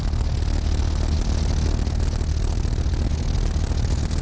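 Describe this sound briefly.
Racing kart engine running hard, recorded from the kart itself, its pitch climbing slowly along the straights, under loud, steady wind rumble on the microphone.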